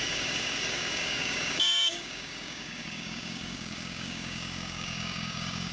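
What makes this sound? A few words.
motorcycle engine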